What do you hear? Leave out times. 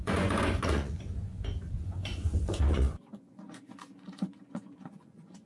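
Plastic clicks and knocks of a SAAB 9-3 fuel pump module being handled and worked down into the fuel tank opening, over a low rumble of handling noise.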